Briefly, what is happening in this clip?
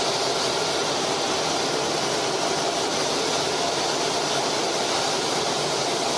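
Steady cockpit noise inside a Blue Angels F/A-18 Hornet flying in formation: constant jet-engine and airflow rush with a thin, steady mid-pitched whine.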